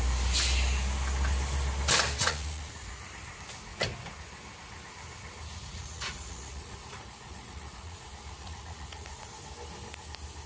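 Isuzu 4HF1 four-cylinder diesel engine idling, then shutting off about two and a half seconds in. After that there is a faint low background with a few scattered sharp clicks.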